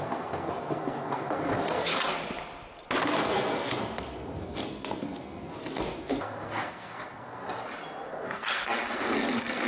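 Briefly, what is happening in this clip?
Skateboard wheels rolling on concrete, with the trucks grinding along concrete ledges and sharp clacks as the board pops and lands.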